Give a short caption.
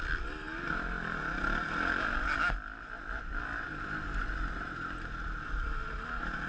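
KTM 250 SX-F four-stroke single-cylinder motocross engine heard from the bike itself, revving up and down repeatedly as it is ridden hard, with wind rumble on the microphone.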